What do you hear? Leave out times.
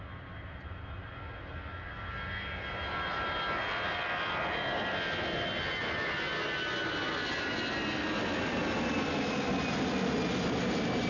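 Airbus A320's twin jet engines at takeoff thrust as the airliner lifts off and climbs out past and over.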